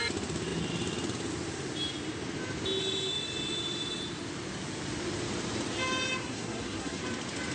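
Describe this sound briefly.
Interior of a moving city bus: steady engine and road rumble.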